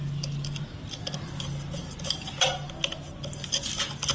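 A steel screwdriver tightening the screw of a sewing machine's shuttle stopper: scattered metallic clicks and scrapes, one sharper click about two and a half seconds in, over a low steady hum.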